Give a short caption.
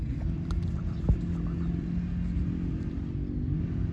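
Steady low hum and rumble of traffic, with two sharp clicks.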